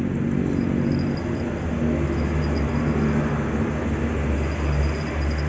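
Steady low rumble of a motor engine running with a constant hum. A faint high-pitched tone comes and goes over it.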